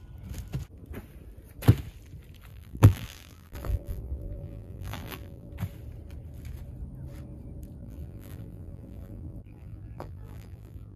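Garden bricks being set down on weed-barrier fabric: two sharp knocks a little over a second apart, about one and a half and two and a half seconds in, as brick meets brick, then lighter taps and scrapes as they are nudged into line.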